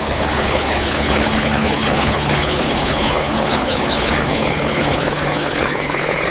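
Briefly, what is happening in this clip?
Steady low engine drone with a hum that shifts pitch a few times, over a broad even noise.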